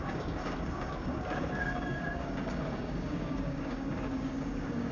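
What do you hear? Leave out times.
Tram running along street track, heard from inside the driver's cab.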